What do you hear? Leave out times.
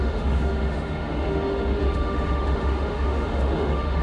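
Inside a 2012 New Flyer C40LF transit bus under way: its Cummins Westport ISL G natural-gas engine and Allison B400R transmission run with a steady low hum and a few steady higher tones over the road noise.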